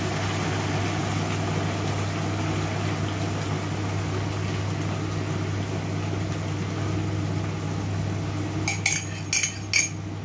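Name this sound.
cooking utensil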